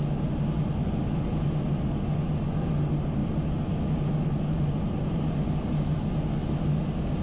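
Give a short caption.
Fire engine running steadily at pumping revs, a loud constant drone, while hose streams are worked on a large fire.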